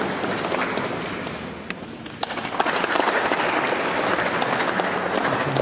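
Audience applauding: dense clapping that fades about one and a half seconds in, then swells again a second later as a new round of applause begins.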